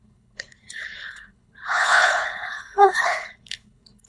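A woman breathing out in soft, breathy sighs close to the microphone, three in a row with the middle one the longest and loudest. There is a brief voiced "mm" about three seconds in and a few small clicks between the breaths.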